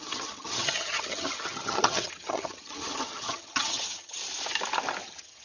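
Red plastic berry picker with metal tines combing through bilberry bushes: leaves and twigs rustle and scrape against the tines, with irregular small clicks as berries are stripped off. It fades out near the end.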